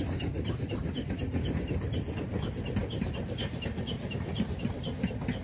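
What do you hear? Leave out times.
Narrow-gauge steam locomotive working a passenger train.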